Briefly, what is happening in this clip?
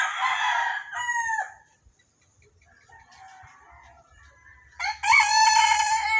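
White bantam rooster crowing.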